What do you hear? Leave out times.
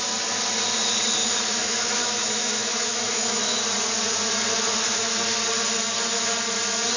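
Tarot 650 X8 coaxial octocopter in flight: the steady buzzing whine of its eight electric motors and propellers.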